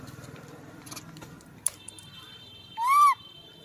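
A young rhesus macaque gives one short coo call about three seconds in, rising then falling in pitch, while the low rumble of a passing motor vehicle fades away.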